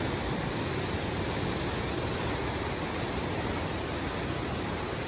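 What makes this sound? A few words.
river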